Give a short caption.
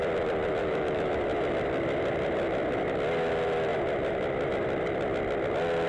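A Goped gas scooter's small engine running while riding.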